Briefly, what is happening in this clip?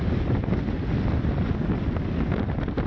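Wind buffeting the microphone: a loud, steady rumbling noise, heaviest in the low end, with small gusts rising and falling.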